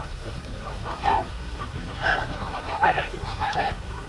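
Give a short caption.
Footballers shouting and calling to one another across an open pitch during play, short scattered calls throughout.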